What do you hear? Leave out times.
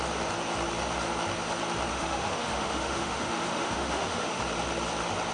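Countertop blender motor running steadily on medium speed, blending a thick smoothie of frozen fruit and spinach.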